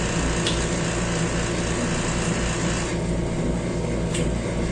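Steady mechanical hum and hiss of room air conditioning, with two faint clicks, one near the start and one near the end.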